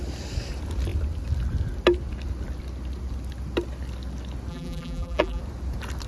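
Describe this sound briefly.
A wooden spoon stirring chicken and gravy in a clay handi pot, knocking sharply against the pot several times, over a steady low rumble.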